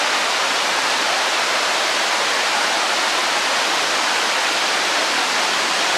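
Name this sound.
waterfall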